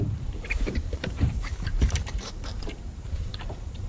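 A freshly caught crappie being swung aboard and unhooked by hand: a quick run of small clicks and taps from the fish, hook and tackle, over a steady low rumble.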